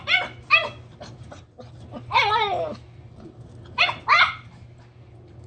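High-pitched puppy yips: three quick yips, a longer yelp falling in pitch about two seconds in, then two more yips about four seconds in.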